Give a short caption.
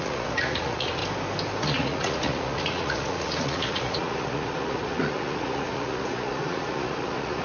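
Battered crayfish pieces deep-frying in a wok of hot oil: a steady sizzle with frequent small crackles and pops.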